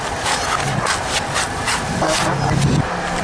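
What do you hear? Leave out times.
Large knife blades hacking and shaving the husks of green young coconuts against wooden chopping blocks: a run of sharp chops and knocks over background chatter.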